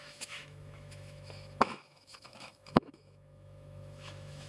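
Two sharp knocks of something hard on a tiled floor, a little over a second apart, over a steady low hum.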